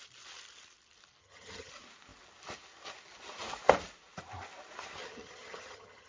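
Bubble wrap rustling and crinkling as hands handle wrapped model train coaches, with a sharp click about four seconds in.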